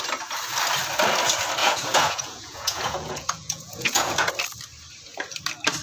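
Repeated metallic clinks and knocks of tools and parts being handled during reassembly work on a car engine bay.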